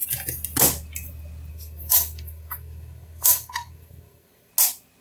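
Gallagher M1500 fence energizer clicking with each output pulse: four sharp clicks, about one every 1.3 seconds, the steady pulse rate of a unit with healthy capacitors. A low hum runs under the first four seconds and then stops.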